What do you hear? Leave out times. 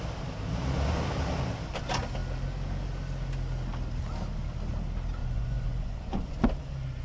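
Off-road Jeep engine running at low revs, swelling louder several times as it is given throttle. A few sharp knocks cut in.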